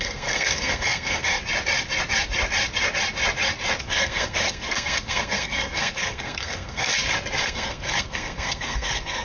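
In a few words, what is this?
hand saw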